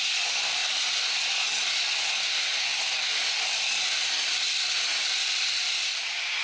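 Electric Refina disc grinder running steadily as it is pushed across the boat's painted top, grinding off the old paint.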